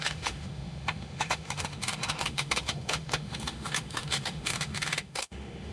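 Steel scissors cutting through woven lining fabric: a quick run of small, crisp snips and blade clicks, stopping abruptly a little before the end, over a low steady hum.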